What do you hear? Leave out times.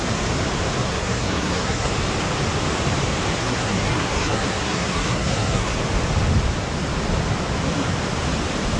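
Steady rushing of a waterfall, about 50 feet high, spilling into its plunge pool.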